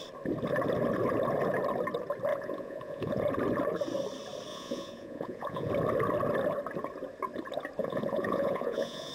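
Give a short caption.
Scuba diver breathing through a regulator underwater.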